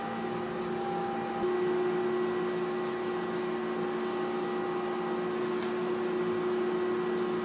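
Steady electrical hum made of several held tones, with one tone growing louder about one and a half seconds in. A few faint clicks sound over it.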